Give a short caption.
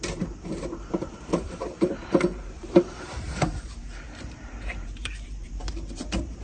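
Hands and a screwdriver working at a car battery's hold-down clamp in its metal floor tray: irregular clicks, knocks and scraping of plastic and metal.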